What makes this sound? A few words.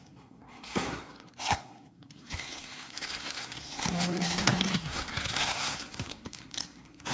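packing paper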